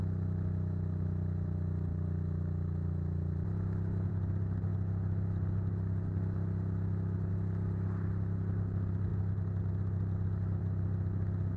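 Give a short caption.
Ducati GT1000's air-cooled L-twin running steadily through Termignoni exhausts while the bike cruises, heard from just above the exhaust pipes.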